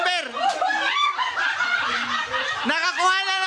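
A group of people laughing and talking excitedly over one another, several voices at once.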